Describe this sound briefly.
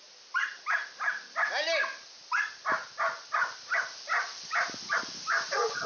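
Setter puppies yapping.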